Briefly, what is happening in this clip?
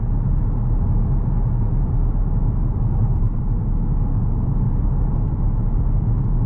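Steady low rumble of road, tyre and engine noise inside the cabin of a 2007 Mercedes-Benz E320 CDI, its 3.0-litre V6 diesel cruising at highway speed.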